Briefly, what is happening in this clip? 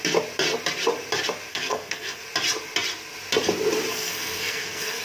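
Steel spoon scraping and knocking against an aluminium pot while stirring thick pumpkin halwa being roasted in ghee, with a soft sizzle underneath. The scrapes come in quick, uneven strokes.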